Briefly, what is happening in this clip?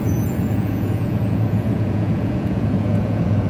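Diesel truck engine running steadily under way, heard from inside the cab as a continuous low rumble.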